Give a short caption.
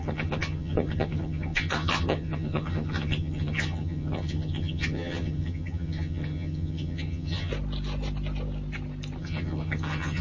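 Close-miked eating sounds: chewing and wet mouth clicks while fried luchi flatbread is torn by hand and dipped in curry.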